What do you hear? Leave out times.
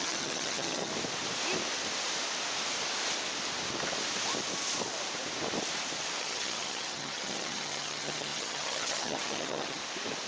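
Whitewater of a river rapid rushing loudly past an inflatable raft, with waves repeatedly crashing and splashing against and over the boat.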